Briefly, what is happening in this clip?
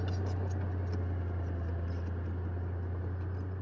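Komatsu crawler bulldozer's diesel engine running steadily under load as it pushes dirt and rock, with scattered clanks from its tracks and the rocks.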